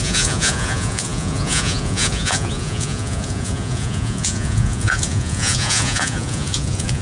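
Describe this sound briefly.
Knife slicing through stalks on a wooden chopping board.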